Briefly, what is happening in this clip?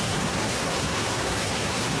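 Tiered waterfall in heavy flow, with white-water rapids below it: a loud, unbroken rush of falling and churning water that stays even throughout.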